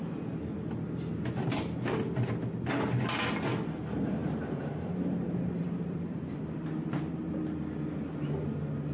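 Doors of a Midea MDRT346MTB top-freezer refrigerator being closed and opened by hand: a cluster of sharp knocks and clicks about one and a half to three and a half seconds in, then two lighter clicks later on, over a steady low hum.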